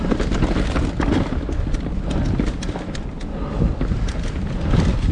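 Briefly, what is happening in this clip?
Santa Cruz Nomad mountain bike descending a rocky trail: a steady rumble of tyres over dirt and rock, with a rapid, irregular clatter of knocks as the bike hits rocks and roots.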